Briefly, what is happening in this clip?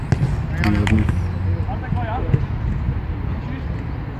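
Football players calling out to each other on the pitch.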